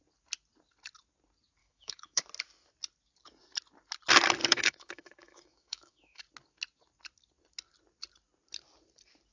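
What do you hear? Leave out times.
Close-up eating of cooked small snails: chewing and mouth noises, with many light clicks of snail shells and a wooden toothpick.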